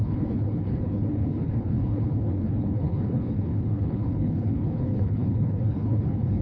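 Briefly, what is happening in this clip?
Steady cabin noise of a jet airliner in flight, heard from a window seat: a constant low rumble of engines and airflow with a faint steady hum on top.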